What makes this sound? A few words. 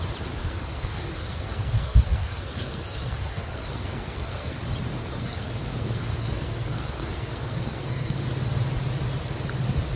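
birds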